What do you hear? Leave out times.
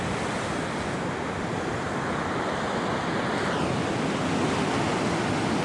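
Sea surf breaking on rocks below a cliff: a steady rushing wash that rises and falls slowly as the waves come in.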